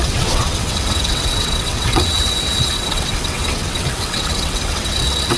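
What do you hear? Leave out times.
Steady low rumble with faint water sounds around a small boat at sea, and a few faint voices now and then.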